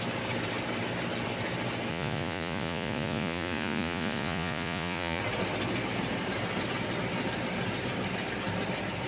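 Small rice mill running steadily while milling rice, its drive humming with several steady tones under a constant grainy hiss of grain moving through the machine. It is a test run of the mill after its rubber roll was adjusted.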